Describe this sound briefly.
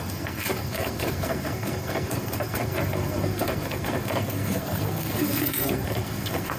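Scattered light clicks and taps of hands handling the brake hose fitting and bleed tube on a motorcycle's rear brake caliper.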